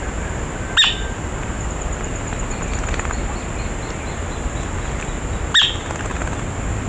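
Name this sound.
hornero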